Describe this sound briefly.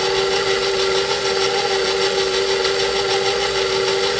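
KitchenAid stand mixer motor running steadily with a constant whine, driving its pasta roller attachment to roll black modeling chocolate paper-thin.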